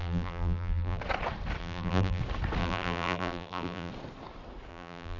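Wind buffeting the microphone of a moving skier, with skis hissing and scraping over snow in the middle of the stretch. The low wind rumble dies down about two-thirds of the way through.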